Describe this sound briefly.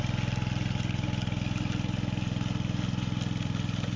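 Walk-behind concrete power trowel with its small gas engine running at a steady speed as its spinning blades finish the surface of a freshly poured concrete slab.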